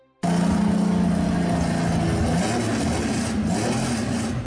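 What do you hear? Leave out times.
Porsche 3.2-litre air-cooled flat-six race engine with twin triple-barrel carburetors, running on an engine test stand.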